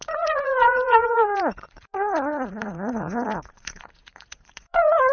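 A ginger cat eating wet food into a small microphone lying in its bowl, giving long drawn-out mewing calls as it eats. There are three calls of about a second and a half each; the second is lower and wavers, and the last begins near the end. Short clicks of chewing fall between them.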